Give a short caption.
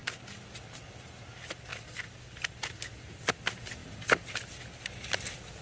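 Tarot cards being shuffled and handled: scattered soft card snaps and taps at irregular spacing.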